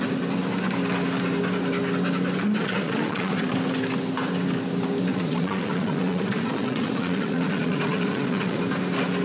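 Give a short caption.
NordicTrack Summit 4500 treadmill running with a steady motor hum while a pit bull walks on the belt, panting.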